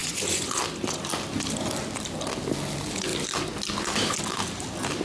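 Close-up crunching bites and chewing of crisp roast suckling pig ear, with irregular crackling crunches several times a second.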